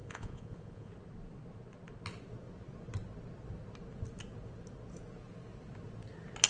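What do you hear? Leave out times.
Sparse light clicks and small knocks of a screwdriver and loose grip screws as the wooden grips are unscrewed from a Springfield Armory 1911 frame.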